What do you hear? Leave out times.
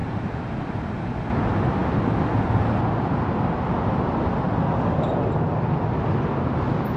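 Road traffic noise in city street ambience: a steady rush of passing cars with no clear tones. Its level and colour change abruptly several times.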